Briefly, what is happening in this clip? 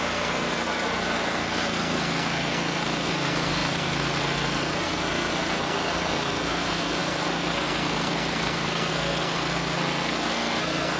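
Toro Multi-Force's engine running steadily under load while its power broom attachment spins, sweeping compacted icy snow off the pavement.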